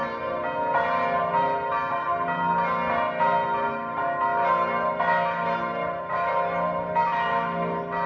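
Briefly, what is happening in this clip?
Church bells ringing continuously, many overlapping strikes with their tones hanging on between them.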